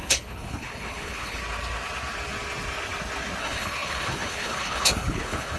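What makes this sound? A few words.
car engine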